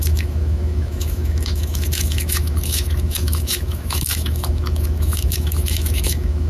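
Cat licking a lickable tuna paste treat from a squeezed tube: a string of faint, irregular wet clicks and smacks of the tongue, one a little louder about three and a half seconds in.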